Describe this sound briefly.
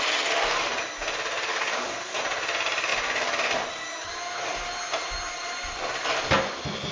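Electric hand mixer running steadily as it beats pancake batter in a bowl, with a few sharp knocks.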